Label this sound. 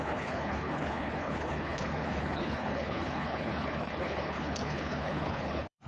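diesel locomotive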